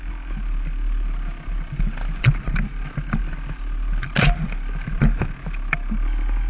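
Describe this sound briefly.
Off-road dirt bike engine running steadily as the bike picks its way along a rocky trail, with sharp knocks and clatters from the bike going over rocks and roots.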